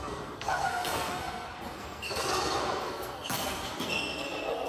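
Badminton rally: racquets hit the shuttlecock several times with sharp cracks, and sports shoes squeak in short high squeals on the court floor, echoing in a large hall.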